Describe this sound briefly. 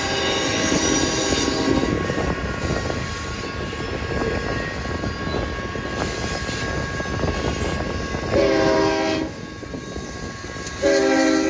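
Double-stack intermodal container train rolling past on well cars: a steady rumble and clatter of wheels on the rails.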